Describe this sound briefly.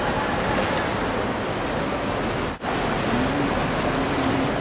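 Steady rush of sea water around a moving tour boat inside a sea cave.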